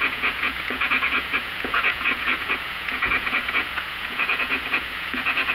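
A coin scratching the coating off a paper scratch-off lottery ticket: quick rasping strokes in short runs, fairly quiet.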